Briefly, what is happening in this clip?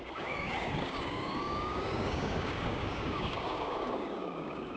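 Traxxas RC truck driving fast, its motor and drivetrain whining up and down in pitch as it speeds up and slows, under steady wind and tyre noise on the onboard mic.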